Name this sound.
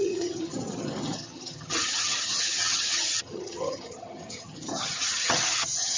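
water tap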